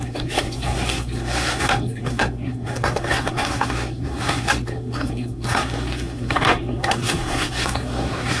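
Pages of a picture book being handled and turned: scattered soft paper rustles and clicks, with a louder one about two and a half seconds in and another near six and a half seconds, over a steady faint hum.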